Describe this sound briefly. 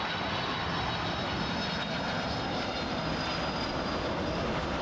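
Boeing 767 twin turbofan jet engines during a close-up landing, a steady, loud roar with faint high engine tones.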